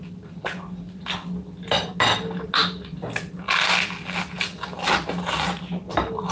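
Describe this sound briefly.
Someone eating toast.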